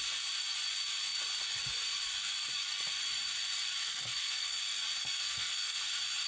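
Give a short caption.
Bottle-enclosed spark gap of a Tesla hairpin circuit firing continuously while the circuit runs: a loud, steady hiss with several high whining tones and faint scattered clicks.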